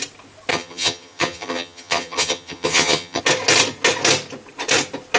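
Rapid, uneven mechanical clicking from a Xerox WorkCentre 6015 laser printer, about four to five clicks a second, with a faint steady hum beneath.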